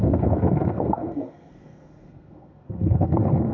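Underwater bubbling and gurgling of a scuba diver's exhaled breath venting from the regulator, in two bursts with a quieter pause of about a second and a half between them.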